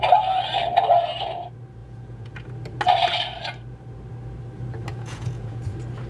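Hard plastic joints of a Deluxe Flying Baymax action figure being worked by hand: a rasping, ratcheting grind for about two seconds, another shorter one a second later, then scattered light clicks as the leg joints are moved.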